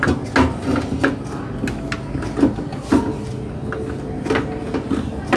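Handling noises from reassembling a microwave oven: a string of light irregular clicks and knocks as wiring is tucked in and the plastic control panel is fitted back onto the metal chassis, the sharper knocks about half a second in and near the end.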